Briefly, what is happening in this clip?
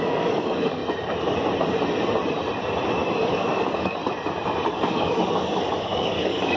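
Loaded passenger coaches rolling past close by.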